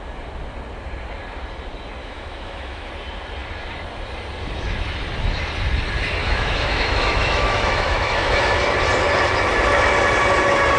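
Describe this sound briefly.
A JR Freight EH500 electric locomotive hauling a freight train past at speed.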